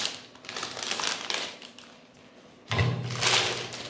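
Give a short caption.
Magnum Double ice cream bar wrappers crinkling and tearing as hands peel them open.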